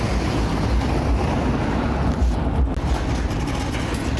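Steady rumbling noise of a bicycle rolling over a street of concrete paving blocks, with wind buffeting the microphone, heaviest in the low rumble.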